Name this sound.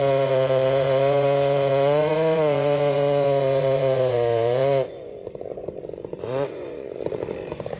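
chainsaw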